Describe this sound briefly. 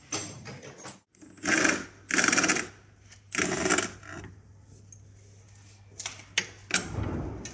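Irregular clinks, knocks and short rustling sounds of hands-on work with parts and tools.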